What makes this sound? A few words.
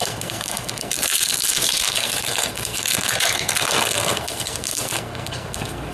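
foil wrapper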